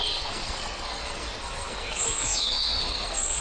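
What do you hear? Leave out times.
Birds chirping and calling in short, scattered phrases over a steady background hiss.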